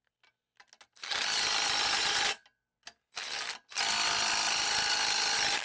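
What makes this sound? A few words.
cordless drill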